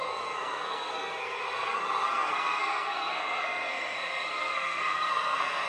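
Recorded Class 68 diesel engine sound from an ESU LokSound decoder, played through the model locomotive's small ESU passive radiator speaker. The engine runs steadily as the model drives, with little deep bass and a slight rise in loudness about two seconds in.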